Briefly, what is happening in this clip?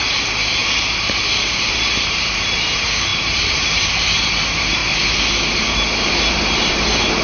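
Steady outdoor ambience.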